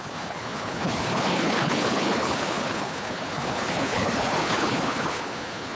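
Ocean surf washing onto a sandy beach, the wash swelling about one and a half seconds in and again a few seconds later.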